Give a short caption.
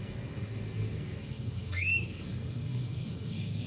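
Domestic canary singing.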